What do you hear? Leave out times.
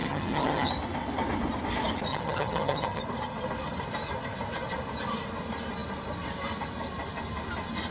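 Shantui crawler bulldozer's diesel engine working, with a steady metallic clatter from the tracks.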